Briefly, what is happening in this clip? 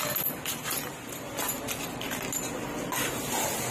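Packaged metal spoon fishing lures being picked up and set down one by one: irregular light clicks and taps of the plastic-and-card packets.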